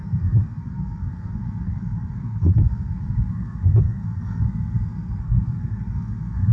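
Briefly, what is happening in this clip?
Car interior road noise while driving at speed: a steady low rumble from the tyres and the road, with irregular knocks and thumps over it.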